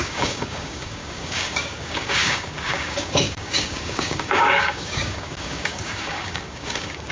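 Scattered light knocks, shuffling and clothing rustle as one person gets up from a chair and another sits down in it, with one sharper knock about halfway through and a soft low thud near the end.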